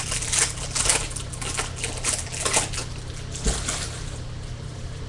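Foil trading-card pack wrapper crinkling and crackling as it is torn open and the cards are pulled out, with one light knock a little under three and a half seconds in. The crinkling dies away near the end, leaving a low steady hum.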